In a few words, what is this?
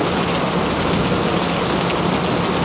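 rain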